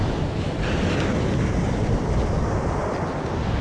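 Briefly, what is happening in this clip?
Ocean surf breaking and washing up a sandy beach, its hiss swelling and easing as each wave comes in, over a steady low rumble of wind buffeting the microphone.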